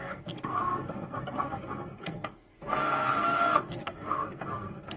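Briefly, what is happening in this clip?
Cricut Maker cutting machine drawing a design with a pen.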